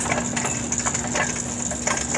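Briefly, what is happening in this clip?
Linear slide gate opener running: a steady motor hum with a high whine under dense rattling and clattering as the gate travels.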